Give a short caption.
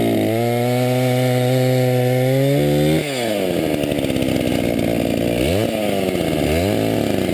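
Two-stroke chainsaw cutting through a fallen tree trunk.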